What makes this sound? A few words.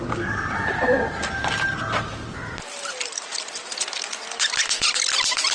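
rooster, sticks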